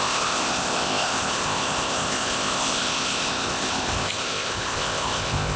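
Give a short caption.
Steady rushing of a mountain river.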